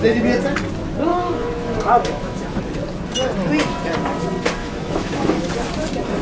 L'Aigle, France - Marché de l'Aigle
Ambiance du marché de l'Aigle avec cloches de l'église. Enregistré avec un Zoom H6 et une paire de Neumann KM140
11 February 2014, 10:59